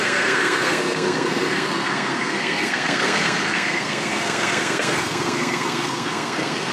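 Steady outdoor background noise with a few faint high chirps and one sharp click about four and a half seconds in; the sound cuts out for a moment near the end.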